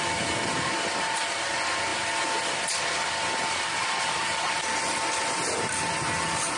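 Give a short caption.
Workshop machinery running steadily.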